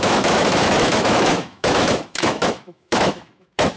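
A line of rifles firing together in a rapid, overlapping volley for about a second and a half, which thins to a handful of separate single shots, each followed by a short echo.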